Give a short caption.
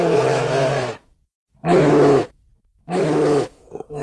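Bear roaring, a series of five deep, pitched roars with short pauses between them.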